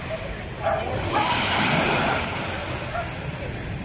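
Small waves breaking and washing up a pebble beach, the hiss of the wash swelling about a second in and then easing off.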